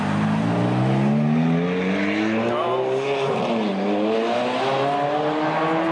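Ferrari 430 Scuderia Spider 16M's V8 accelerating hard away, loud, its note climbing through the revs, dropping with an upshift about three and a half seconds in, then climbing again.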